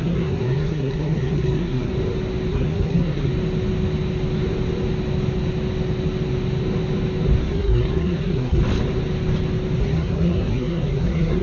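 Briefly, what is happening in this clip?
Steady cabin noise inside an Airbus A320-200 powered by IAE V2500 engines: a low rumble under a constant mid-pitched hum.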